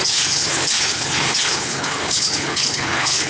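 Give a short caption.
Crushed stone pouring off the tipped bed of a small pickup dump truck onto a pile: a steady rushing hiss with irregular louder clatters as clumps of stones slide out, over the truck's engine running with a low steady hum.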